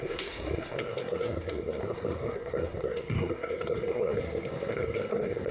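Hot fat and juices faintly crackling and bubbling in a freshly roasted baking dish of bacon-wrapped chicken rolls, with one sharper knock about three and a half seconds in.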